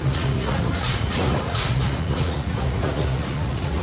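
Cabin noise inside a Kiha 40 diesel railcar: the steady low drone of the running diesel engine, with several short hissing or rattling sounds in the first half.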